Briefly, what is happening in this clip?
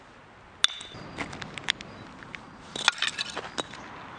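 Footsteps crunching on gravel with a handful of sharp wooden knocks as the Mölkky throwing frame (mölkkaari) is stepped on and knocked out of place; about four clear knocks, spread apart.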